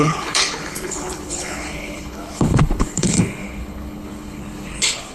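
A steel ladle knocking against a nonstick cooking pan of soup: a quick cluster of four or so knocks about two and a half seconds in, and one faint knock near the end.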